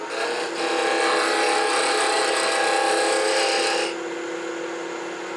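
A Powermatic wood lathe runs with a steady hum while a parting tool cuts a tenon into the end of a spinning wooden handle blank. The cut is a loud scraping hiss for about four seconds, then the lathe runs on alone, with two short clicks near the end.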